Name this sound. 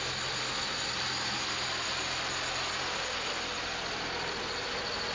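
drone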